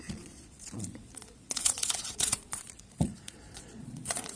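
Foil wrapper of a Pacific Adrenaline hockey card pack crinkling in the hand in short bursts, with a sharp click a little after three seconds in.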